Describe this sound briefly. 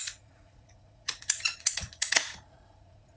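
A hand pipe cutter working on plastic PEX pipe.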